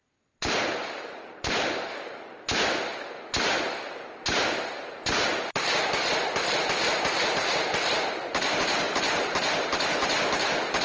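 AR-15-style rifle firing: six single shots about a second apart, each with an echoing tail, then a rapid string of shots at about five a second.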